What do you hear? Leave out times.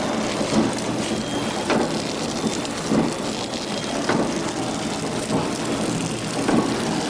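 Soap-making and pillow packing machinery running: a steady mechanical rush with frequent, irregular clicks and knocks.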